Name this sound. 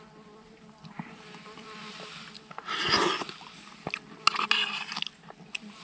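insect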